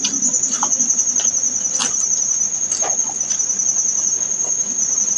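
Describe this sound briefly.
Close-up eating sounds: fingers mixing rice and curry on a plate, and chewing, with scattered soft clicks and smacks. Under them runs a steady high-pitched, finely pulsing trill like a cricket's.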